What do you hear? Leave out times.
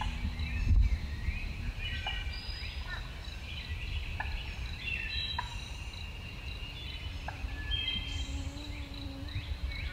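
Evening woodland sounds: many short bird calls scattered throughout, over a steady high-pitched pulsing trill.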